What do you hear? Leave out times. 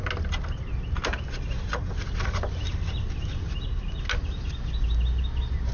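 Scattered sharp clicks and taps of metal hand tools: a socket, extension and nuts being handled and fitted at the breaker lugs, over a steady low outdoor rumble.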